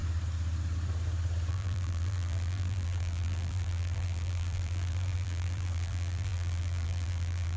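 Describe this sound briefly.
A boat engine running steadily as the boat moves along the river, a low, even drone that does not change.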